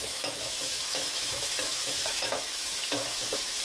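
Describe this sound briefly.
Sliced shallots, green chillies, curry leaves and rampe leaves sizzling in hot oil in a pot as they are tempered, with a wooden spatula stirring and knocking against the pot a few times.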